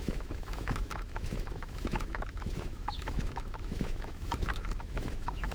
Post Box, Malton, UK - walks with a parabolic ... horse following ...
walks with a parabolic ... horse and rider following from distance then eventually catching up ... bird calls ... blue tit ... yellowhammer ... collared dove ... tree sparrow ... background noise ... footfalls ... recordist ... all sorts ...
Yorkshire and the Humber, England, United Kingdom, 30 December